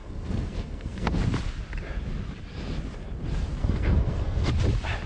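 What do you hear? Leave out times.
Wind rushing over the microphone while skiing fast through powder.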